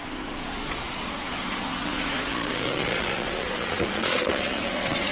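A steady electric hum throughout, then a sharp clatter about three and a half seconds in and a few smaller knocks just after, as a refrigerator's freezer door is pulled open and things inside are moved about.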